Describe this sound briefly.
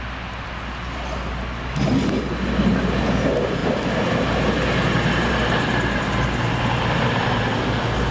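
Diesel passenger trains: a Class 222 Meridian diesel multiple unit approaching.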